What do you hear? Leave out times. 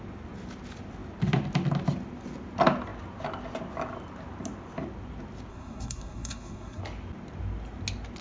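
Plastic Beyblade parts clicking and knocking as they are handled and fitted together.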